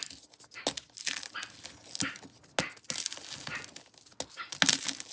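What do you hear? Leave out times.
Hands crushing and crumbling dusty, crunchy powder blocks: an irregular run of sharp crunches and crackles, with a few louder snaps, over a softer gritty rustle of powder and fragments.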